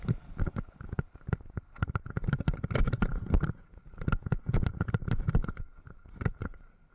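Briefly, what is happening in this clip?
Enduro mountain bike rattling and clattering over rock: a dense, irregular run of sharp knocks from the tyres, chain and frame hitting the stone, in loud bunches over rough sections, under a steady high hum.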